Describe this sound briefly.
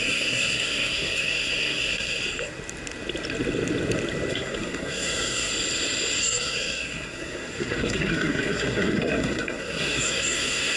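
A scuba diver breathing through a regulator underwater. Each inhale gives a high hiss from the regulator and each exhale a low, bubbling rumble of exhaust bubbles.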